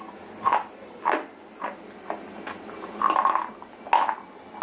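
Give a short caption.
Dry white shele stone bitten and chewed right at a lapel microphone.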